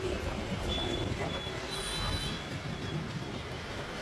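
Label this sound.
key filing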